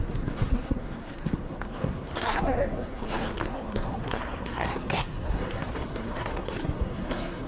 Sound effects > Human sounds and actions
20250326 JardiCanFabra Nature Birds Humans Steps
Urban Ambience Recording in collab with Martí i Pous High School, Barcelona, March 2025, in the context of a sound safari to obtain sound objects for a sound narrative workshop. Using a Zoom H-1 Recorder.
Nature, Humans, Birds, Steps